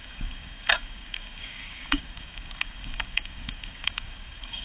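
A few sharp ticks and taps, the loudest about two seconds in, over faint background noise.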